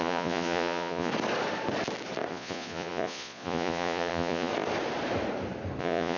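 Aerial fireworks going off overhead with a continuous dense crackle of bursting stars. A fresh loud burst comes about three and a half seconds in.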